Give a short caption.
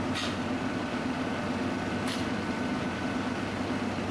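Steady mechanical hum of a standing passenger train's machinery, holding several even tones over a low pulsing drone.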